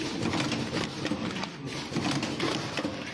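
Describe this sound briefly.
Vertical automatic cartoning machine running: a rapid, uneven clatter of mechanical clicks over a steady hum.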